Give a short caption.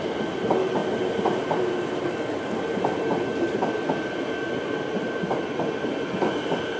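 Metro Trains X'Trapolis electric suburban train pulling into a station platform.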